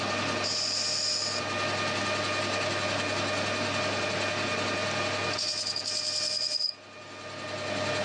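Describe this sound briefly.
Metal lathe running steadily with a mild steel bush turning in the chuck.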